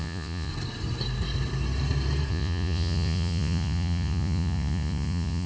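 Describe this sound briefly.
Stand-on mini track loader's engine running steadily as the machine drives on its tracks.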